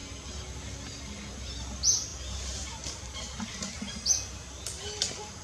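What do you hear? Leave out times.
Birds chirping.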